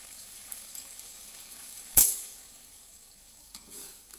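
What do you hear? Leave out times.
Metal spatula scraping and knocking against a metal wok as chicken wings in sauce are stir-fried, over a light, steady sizzle. The strokes come irregularly.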